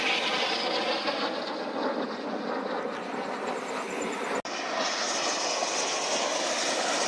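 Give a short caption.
Jet engine noise of BAE Hawk jet trainers flying a display and coming in low to land: a steady roar that swells and fades as the aircraft pass.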